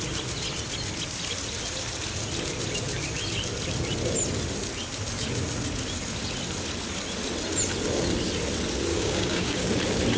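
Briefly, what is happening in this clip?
Outdoor rural ambience: a steady low rumble of open-air noise, with scattered faint bird chirps above it.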